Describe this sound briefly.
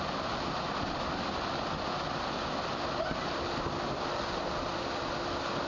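Pool waterfall: a curtain of water pouring steadily into a swimming pool close by, an even, unbroken splashing.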